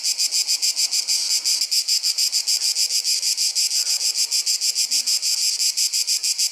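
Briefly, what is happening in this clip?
Loud, high-pitched chorus of insects shrilling without a break in rapid, even pulses.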